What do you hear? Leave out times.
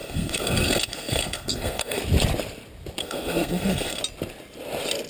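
Footsteps crunching through dry leaves and twigs on a woodland floor, with several sharp cracks.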